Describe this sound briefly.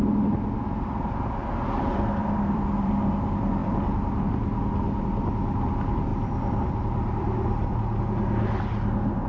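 Ram 1500's 5.7-litre Hemi V8 through a Borla S-Type cat-back exhaust while driving, picked up down by the rear tyre with tyre and road noise. The engine cruises steadily.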